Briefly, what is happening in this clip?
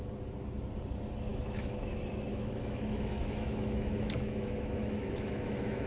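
A boat engine running steadily.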